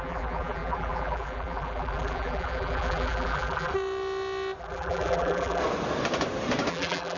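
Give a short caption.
A TEP70 diesel passenger locomotive approaching with a deep, steady engine rumble.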